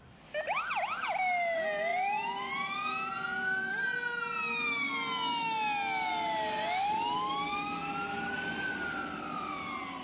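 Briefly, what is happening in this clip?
Fire truck sirens.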